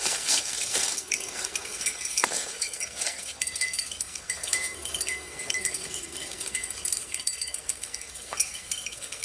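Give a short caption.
Basset bleu de Gascogne hounds giving tongue while working a hare's scent.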